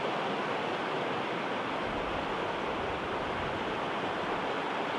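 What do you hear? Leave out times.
Steady rushing of white water in river rapids.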